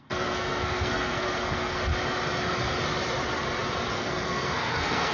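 Shop vacuum running steadily, its hose nozzle sucking at dandelion seed heads in the grass. It cuts in suddenly a moment after the start as an even rush of air, with a faint steady hum underneath.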